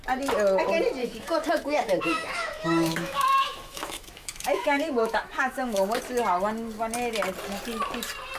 芳苑鄉芳中村, Changhua County - Small village
A group of old women are digging oysters, Children are playing
Zoom H6 MS +Rode NT4
Changhua County, Fangyuan Township, 芳漢路芳二段